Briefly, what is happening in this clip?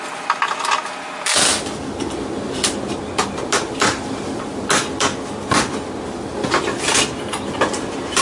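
Screwdriver and small screws clicking and clinking against the metal backplate and circuit board of an LCD panel while the T-con board is unscrewed: many sharp, irregular clicks and taps.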